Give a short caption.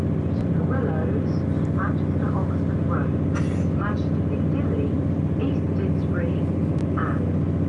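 Train running, heard inside the passenger carriage.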